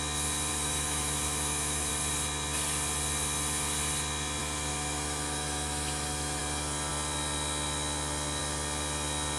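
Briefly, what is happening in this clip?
Airbrush compressor running with a steady, even hum.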